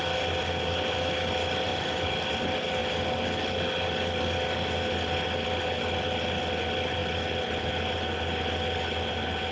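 A steady machine hum, like a small electric motor running: a low drone under several steady pitched tones. It holds unchanged throughout.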